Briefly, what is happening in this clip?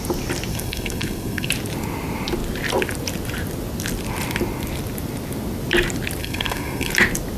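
Close-miked eating of curry rice: a spoon scraping and knocking on a ceramic plate.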